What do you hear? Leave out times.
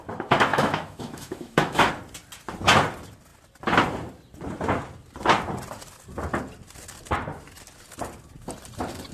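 Domestic pigeons cooing in a wooden loft.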